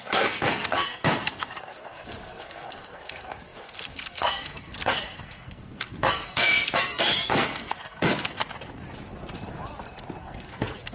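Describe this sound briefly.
Gunshots from a cowboy action shooter working through a stage.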